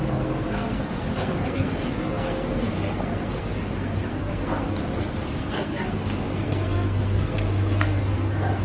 Soundscapes > Urban
Cardiff - Womanby St 01
cardiff, citycentre, fieldrecording